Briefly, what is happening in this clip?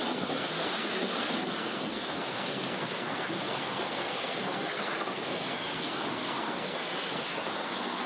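Pressure washer jet rinsing soap suds off a car engine bay: a steady hiss of high-pressure spray spattering on the engine covers and plastics.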